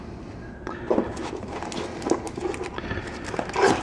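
Foil-wrapped Magic: The Gathering 2015 Core Set booster packs crinkling and rustling as they are picked up and set down on a table, with a few soft taps and a louder rustle near the end.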